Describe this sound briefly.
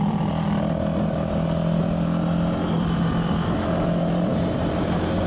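Yamaha Raptor 350 quad's single-cylinder four-stroke engine running under way at a steady, even pitch.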